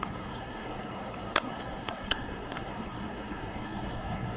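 Steady rushing of a brook's waterfall over rock ledges, with a few short sharp clicks, the loudest about one and a half seconds in.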